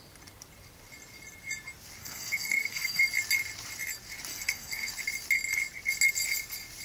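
A small bell on a beagle's harness jingling in quick, uneven shakes as the dog moves, getting louder about one and a half seconds in when the dog sets off.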